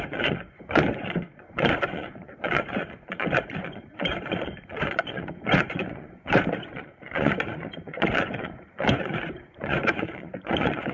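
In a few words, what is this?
trampoline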